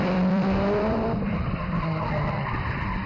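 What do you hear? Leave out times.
Subaru Impreza STI R4 rally car's turbocharged flat-four engine working hard with its tyres skidding on tarmac.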